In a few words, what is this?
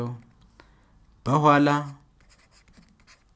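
writing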